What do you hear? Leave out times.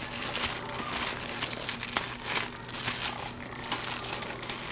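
Plastic wrap crinkling and rustling in irregular bursts as it is folded and pressed around a burrito.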